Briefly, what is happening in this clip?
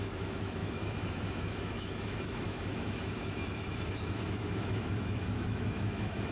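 NIR 111 Class diesel locomotive's GM EMD two-stroke engine running steadily while shunting, with the wagons it moves rolling on the rails.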